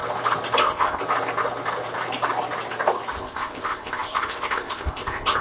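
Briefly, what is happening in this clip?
Busy commercial kitchen noise: dense clatter and handling sounds over a steady machine hum.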